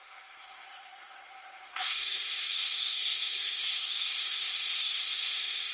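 Table saw motor switched on about two seconds in, spinning up and then running steadily with a high, hissing whine; the blade runs free, with no cut heard.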